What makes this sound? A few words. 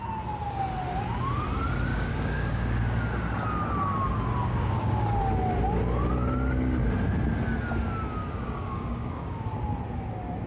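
fire engine siren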